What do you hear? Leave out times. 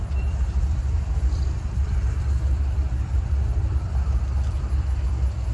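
Wind buffeting the microphone: a low, uneven rumble that rises and falls rapidly.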